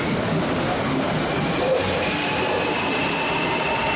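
CPTM electric commuter train running past at close range: steady rolling noise of wheels on rail, with a high whine that rises gently in pitch from about half a second in.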